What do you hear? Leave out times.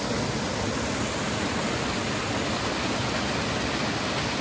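Steady rush of water from a small waterfall and the stream below it, an even splashing hiss.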